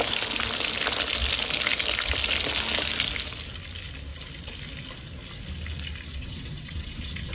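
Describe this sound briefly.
Pieces of river eel frying in hot oil.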